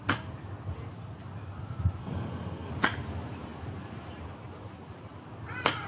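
Crisp clicks of a 60-degree wedge striking golf balls off grass, three hits about three seconds apart. The third click comes with a short pitched cry that falls in pitch.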